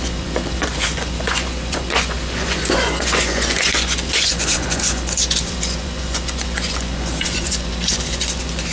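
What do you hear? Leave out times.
Paper template being handled and folded.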